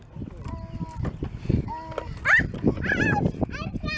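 A toddler babbling in short, separate calls, some held and some rising and falling, over rustling and handling noise from the camera.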